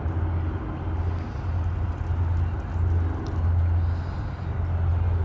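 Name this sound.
boat engine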